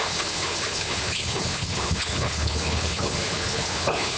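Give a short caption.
Pork steak strips sizzling on a grill plate: a steady, dense crackle with a low hum underneath.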